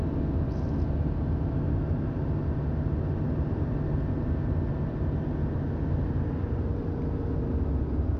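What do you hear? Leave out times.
Toyota Coaster bus's six-cylinder engine running steadily under load through its five-speed manual gearbox, heard from inside the cab as a loud, even hum.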